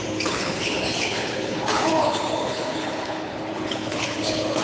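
Badminton rally: rackets striking a shuttlecock with several sharp hits a second or more apart, echoing in a large hall.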